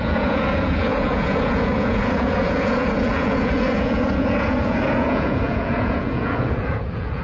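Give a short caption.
F-15E Strike Eagle's twin jet engines flying past low overhead.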